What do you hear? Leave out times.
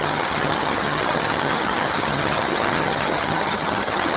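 Small rocky stream flowing over stones.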